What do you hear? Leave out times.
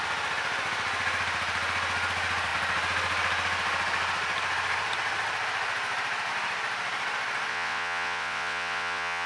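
Honda CBR300R's single-cylinder engine idling steadily.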